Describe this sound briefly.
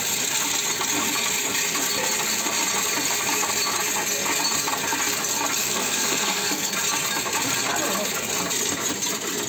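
Coinstar coin-counting machine taking in a stream of copper euro cents: a continuous dense clatter of small coins tumbling and rattling through the counter as they are pushed by hand across its perforated metal input tray.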